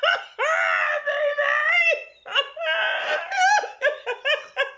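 Two men laughing hard: a long, high-pitched laugh over the first two seconds, then rapid short bursts of laughter.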